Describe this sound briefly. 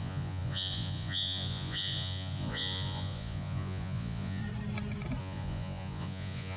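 Outdoor animal ambience: a steady high-pitched insect drone over a low rumble.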